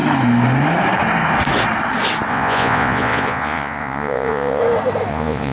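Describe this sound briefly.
1995 Holden VS Commodore V6 doing a burnout.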